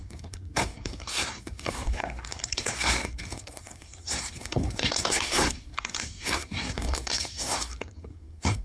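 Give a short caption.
Hands pressing, poking and squeezing slime, making irregular wet pops, crackles and clicks that come in dense clusters.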